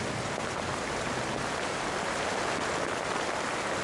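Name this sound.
hiss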